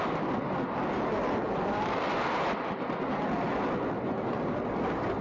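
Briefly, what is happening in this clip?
A large fireworks display going off in a dense, continuous barrage, heard as one loud, unbroken din rather than separate bangs.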